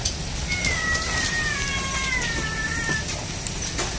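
A cat meowing: one long, drawn-out call lasting about two and a half seconds, falling slowly in pitch.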